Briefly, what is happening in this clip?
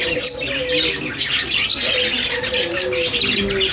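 A flock of caged budgerigars chattering and chirping without a break, many rapid overlapping high chirps and warbles, with a lower wavering warble running beneath.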